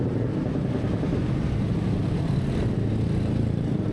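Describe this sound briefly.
Suzuki Burgman Street 125 EX scooter's single-cylinder engine running steadily while cruising at about 25 km/h, over road and wind noise.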